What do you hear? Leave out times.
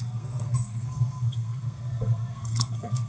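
A young monkey wading and scrambling through a shallow muddy puddle: water patters and splashes.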